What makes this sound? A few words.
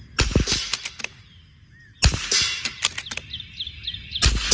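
rifle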